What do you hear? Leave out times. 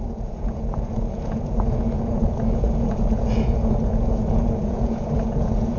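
Steady low rumble of wind buffeting the microphone and tyres rolling on pavement as a drop-bar bicycle rides at speed. The level swells and eases throughout.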